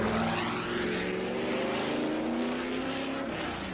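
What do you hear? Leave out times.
Recording of motor vehicles passing, their engine notes rising and falling in pitch and overlapping one another.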